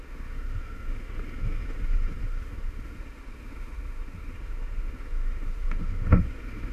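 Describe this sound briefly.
Honda CRF250L's single-cylinder four-stroke engine running steadily as the dual-sport bike rides along a dirt trail, with several sharp knocks as the bike jolts over bumps.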